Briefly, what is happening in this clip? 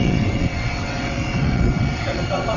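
Powered overhead crane of an animal-ambulance body extending its beam out of the roof opening, its drive giving a steady electric hum.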